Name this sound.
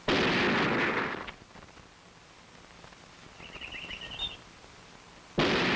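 rifle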